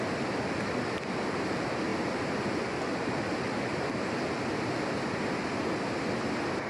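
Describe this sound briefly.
A rain-swollen mountain river rushing loudly in flood, a steady dense noise of fast water.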